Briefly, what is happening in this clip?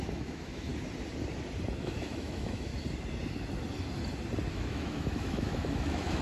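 Autorack freight cars rolling past close by: a steady rumble of steel wheels on rail with clickety-clack over the rail joints.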